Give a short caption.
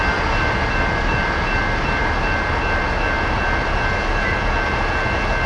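Diesel freight locomotive horn sounding a chord as the train approaches a road crossing.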